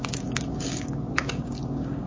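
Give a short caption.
Damp grated soap shavings crunching and crackling as hands squeeze and pack them tightly together into a soap ball, small irregular crackles throughout over a steady low hum.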